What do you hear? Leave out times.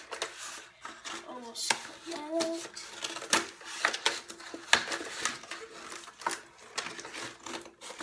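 A Nerf Retaliator toy blaster's plastic parts and its cardboard packaging tray being handled and pulled apart, with scissors cutting at the cardboard: irregular rustling, plastic clicks and knocks throughout.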